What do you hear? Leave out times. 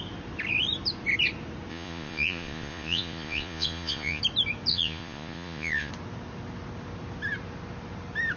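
Northern mockingbird singing: a long, faint string of varied short chirps and whistles, its phrases copying the songs of other birds, over a low steady hum.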